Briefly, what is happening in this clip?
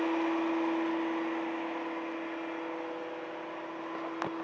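Volvo FM fire truck's diesel engine running to drive the aerial platform's hydraulics, with a steady whine over the engine.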